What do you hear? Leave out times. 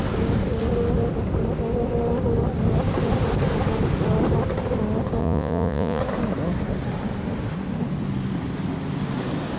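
Wind buffeting the microphone and small waves washing onto the sand, with a steady wavering drone of motorboat engines out on the water.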